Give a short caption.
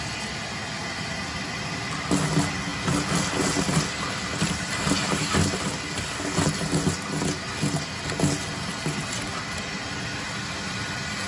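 Shop vacuum running steadily with its hose down a wood stove's flue pipe, sucking out creosote and debris.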